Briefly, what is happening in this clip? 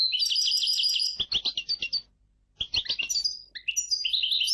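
European goldfinch singing in long, fast twittering phrases of trills, broken by several short pauses.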